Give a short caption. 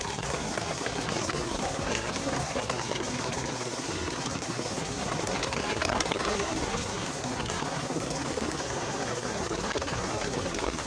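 Helicopter hovering low overhead: a loud, steady rush of rotor noise, with the rotor downwash buffeting the microphone as wind noise.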